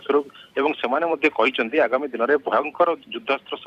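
Continuous speech heard over a telephone line, with a narrow, thin phone sound.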